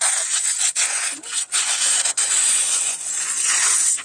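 An Ozark Trail axis-lock folding knife's factory edge slicing through a sheet of glossy paper: a long, continuous papery hiss lasting nearly four seconds, with a few small ticks along the way. It is a clean cut from a sharp factory edge.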